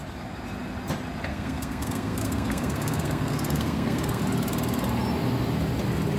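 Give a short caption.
FS E.646 electric locomotive pulling away with its train and passing close by.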